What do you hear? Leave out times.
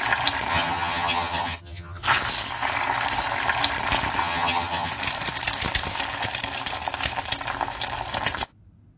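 An egg frying in plenty of hot oil in a pan, sizzling and spattering with a dense crackle, almost deep-frying.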